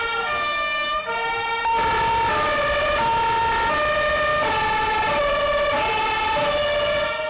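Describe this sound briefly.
Sirens of several fire engines sounding together, loud.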